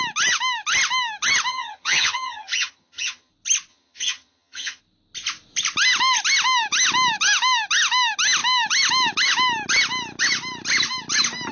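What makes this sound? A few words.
squeaky toy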